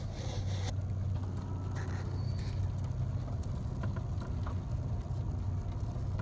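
Golf cart driving slowly along a street: a steady low hum from the cart with road and wind noise.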